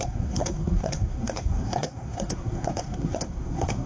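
A Friesian horse's hooves clip-clopping on a tarmac road at a walk, about four hoofbeats a second, over a low rumble.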